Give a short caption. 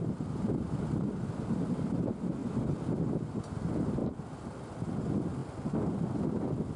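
Road traffic: cars and vans running and moving off.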